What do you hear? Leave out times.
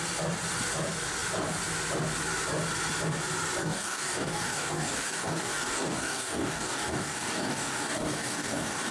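GWR 57xx 0-6-0 pannier tank 5764 pulling away with a passenger train.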